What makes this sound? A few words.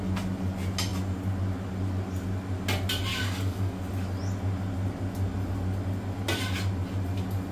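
cookware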